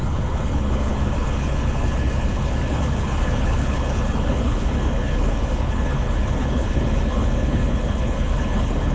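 Loud, steady drone of a helicopter's engine and rotor, heard from inside the cabin on the approach to land.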